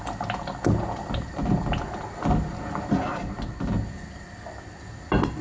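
Wooden spoon stirring wet semolina halva in a pan after the milk-and-sugar syrup has gone in, with irregular soft scrapes and knocks. About five seconds in, a glass pan lid is set on with a sharp clatter.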